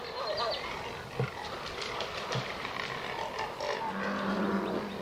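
Waterbirds calling at a nesting colony of egrets, herons and cormorants, with many short clicks through the calls. A steady low buzz comes in about three and a half seconds in.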